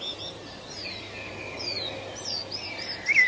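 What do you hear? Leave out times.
Songbirds singing.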